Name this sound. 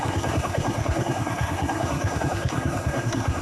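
engine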